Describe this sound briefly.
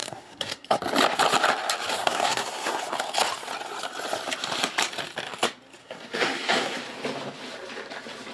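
Plastic shrink-wrap on sealed trading card hobby boxes being torn off and crumpled by hand: loud crinkling and crackling in irregular bursts, with a few short pauses.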